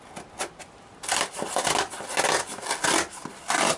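Packing tape on a cardboard box being cut with scissors and torn off in about five short tearing strokes, starting a little over a second in.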